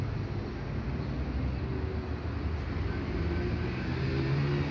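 Motor vehicle engine running close by in street traffic, a steady low rumble whose hum shifts in pitch near the end.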